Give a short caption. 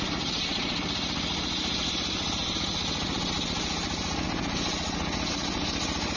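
Homemade circular saw bench ripping a mahogany log, its blade cutting steadily through the wood over the running drive motor.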